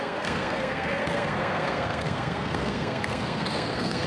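Basketball game din on a gym court: a steady noise of players running, with a few sharp knocks.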